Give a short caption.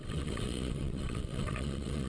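Wind rushing over the microphone of a camera mounted on a hang glider.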